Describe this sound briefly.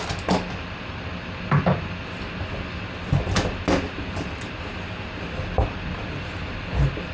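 Long cardboard bat box being handled: scattered knocks, taps and scrapes of cardboard.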